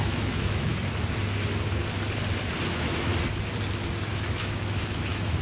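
Steady monsoon rain falling, an even hiss of rain on surfaces, with a constant low hum underneath.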